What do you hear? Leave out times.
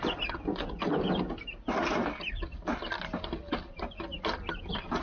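A flock of young Rhode Island Red chickens clucking and peeping softly while feeding, with many quick taps of their beaks pecking at a plastic bottle feeder and the gravelly ground.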